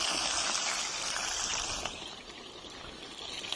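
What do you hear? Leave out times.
Pieces of fresh pike sizzling and crackling in hot oil in a frying pan.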